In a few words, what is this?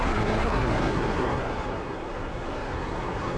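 fire and surf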